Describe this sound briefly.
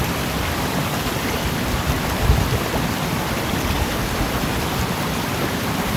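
Highland river flowing: a steady rush of running water.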